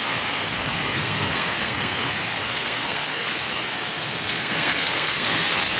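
Heavy rain falling steadily and splashing on a wet, puddled ground.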